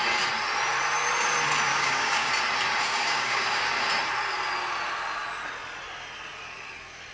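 Angle grinder with a hard grinding disc grinding edge-on into a 4140 steel die block: a steady high motor whine over a grinding hiss. A little past halfway the whine starts to fall and fade as the disc spins down.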